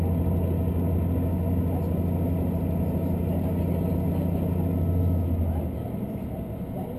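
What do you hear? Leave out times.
Diesel express train heard from inside the passenger car.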